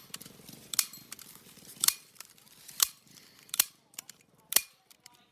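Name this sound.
staple gun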